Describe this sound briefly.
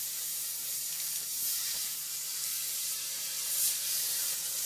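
Dry-vapour steamer nozzle hissing steadily as low-moisture steam is jetted into the crevices of a bed frame to kill bed bugs, over a faint steady low hum.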